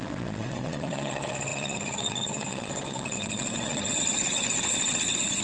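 Marder infantry fighting vehicles moving slowly past in a column: their diesel engines run with a low, slightly wavering note, and from about a second and a half in a high, steady squeal of the running gear and tracks joins it.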